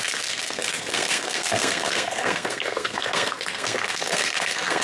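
Cardboard blind-box packaging being opened and handled: a dense, irregular run of small clicks, crackles and rustles.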